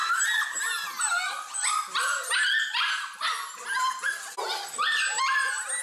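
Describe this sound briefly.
A litter of young puppies whining and yipping all at once, many high-pitched cries overlapping in a constant chorus.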